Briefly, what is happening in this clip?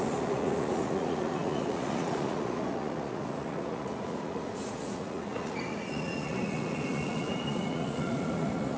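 Subway train running through the station: the steady rumble of the cars on the rails.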